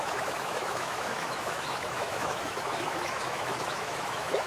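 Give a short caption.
Steady, even rush of water flowing in a shallow irrigation ditch.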